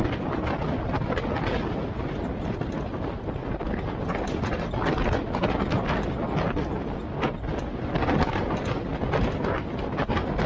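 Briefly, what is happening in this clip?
Military-style Jeep driving along at a steady pace: its engine running continuously under the hood, mixed with frequent small knocks and rattles of the body and road noise.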